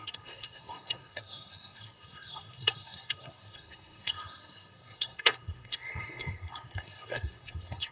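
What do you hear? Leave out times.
Metal spoons clinking and scraping against ceramic bowls and plates in irregular sharp clinks, with a low rumble underneath.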